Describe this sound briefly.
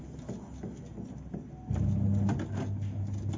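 Top-load washing machine's drive running underneath the tub.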